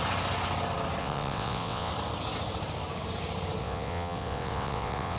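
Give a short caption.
The engine of a wooden motorised river boat running steadily under way, a constant drone, mixed with water rushing and splashing along the hull.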